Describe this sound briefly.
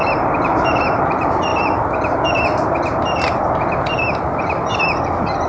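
A bird calling.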